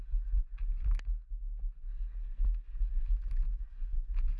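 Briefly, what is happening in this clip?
Downhill mountain bike ridden fast down a rough dirt trail, heard through heavy wind buffeting on the camera's microphone, with frequent sharp knocks and rattles from the bike hitting bumps.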